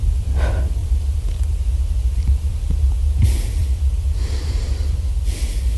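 A person sniffing through the nose three times, about a second apart, over a steady low hum.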